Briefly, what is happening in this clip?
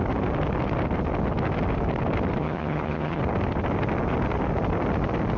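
Steady rush of wind on the microphone and road noise from a moving car.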